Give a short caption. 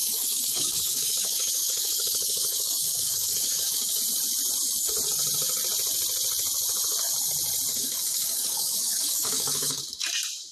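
HighTex ASM911 heavy-duty programmable pattern sewing machine running, stitching a pattern through thick polyester ratchet-strap webbing, with a steady hissy mechanical noise.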